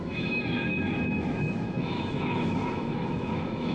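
Amplified Disarm violin, an instrument built from decommissioned firearm parts, played as a dense rumbling drone with a few steady high tones ringing above it.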